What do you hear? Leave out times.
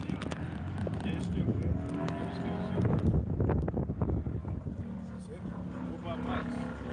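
Indistinct men's voices talking over a steady low rumble of wind on the phone's microphone, with scattered knocks from the phone being handled.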